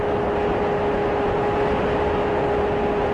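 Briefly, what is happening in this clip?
Electric motor and propeller of a Yagi RC flying wing, heard from its onboard camera: a steady whine over loud wind rush.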